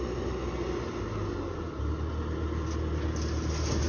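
Compact track loader's diesel engine running under load as it lifts a full bucket of soil, getting louder about two seconds in. Near the end, soil starts pouring from the tipping bucket into a dump trailer with a faint hiss.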